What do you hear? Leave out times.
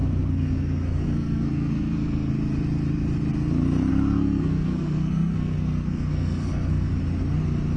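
Motorcycle engine running steadily while riding along a dirt track.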